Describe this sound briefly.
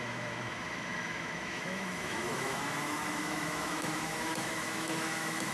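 Southwest Trak DPM bed mill's spindle running with a steady high whine.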